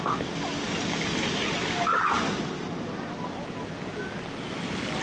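Steady hiss of spraying plaza fountains, with people's voices in the distance and a short voice about two seconds in.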